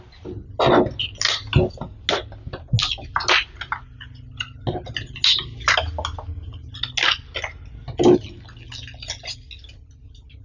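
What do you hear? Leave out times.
A small cardboard product box and its wrapper being handled and opened by hand: irregular clicks, taps and rustles of card and thin plastic as a braided micro-USB cable and a paper leaflet are taken out.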